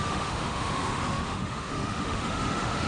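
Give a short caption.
Stormy sea surf: waves breaking and washing up a sandy beach, with wind buffeting the microphone.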